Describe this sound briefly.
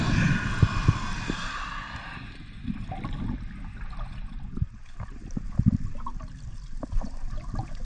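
Underwater audio of a speargun shot, heard through an underwater camera housing.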